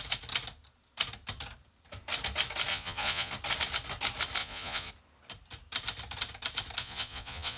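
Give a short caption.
Typewriter typing: a few slow, separate keystrokes.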